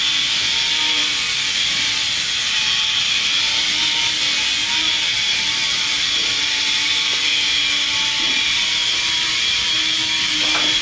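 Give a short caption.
Air Hogs Havoc Heli toy RC helicopter in flight, its small electric motor and rotors giving a steady high whir that shifts slightly in pitch now and then as the throttle changes.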